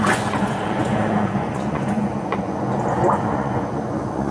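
A hooked tilapia splashing faintly at the water's surface as it is played on the line, a few small splashes and drips over a steady low hum.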